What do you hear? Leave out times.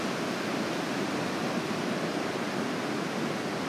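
Steady rushing whitewater of the Niagara River rapids, an even noise with no breaks.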